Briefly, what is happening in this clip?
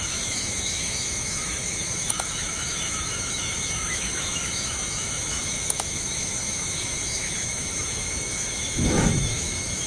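Steady outdoor nature ambience: a continuous high insect chorus.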